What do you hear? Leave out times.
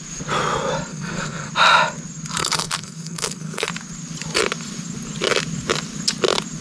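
Cooked stream crab shells being cracked and crunched: two short rustling scrapes.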